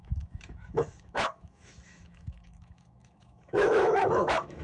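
Dogs barking: two single sharp barks about a second in, then a loud rapid flurry of barks near the end, as they are held indoors with calves in view outside.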